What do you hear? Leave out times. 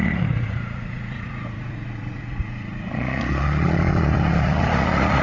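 Sport ATV's engine revving while the quad slides on grass.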